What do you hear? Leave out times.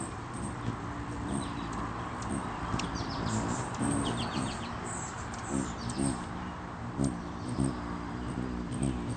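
Rufous hummingbirds hovering close, making many short, high, sharp chip calls over the low buzzing hum of their wingbeats, which swells and pulses as they dart in and out.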